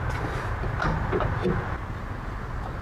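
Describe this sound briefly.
A few sharp metallic clicks as bolts and hand tools are handled at an engine's accessory bracket: three in quick succession.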